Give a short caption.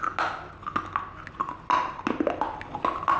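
Teeth biting and crunching into pieces of fired red clay pot, with chewing in between.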